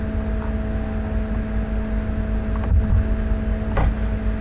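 Steady electrical mains hum with several fixed tones. A short double click comes about three seconds in, and a sharper single click follows a second later.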